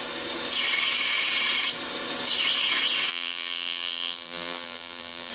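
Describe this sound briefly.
Chinese mini lathe running at about 660 rpm with a steady motor hum while a turning tool cuts down a scrap brass bar.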